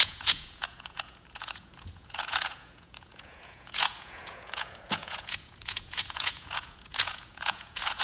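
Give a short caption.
A 3x3 and a 4x4 puzzle cube being turned by hand at once: quick, irregular plastic clicking and clacking of the layers, in runs of rapid turns broken by short pauses.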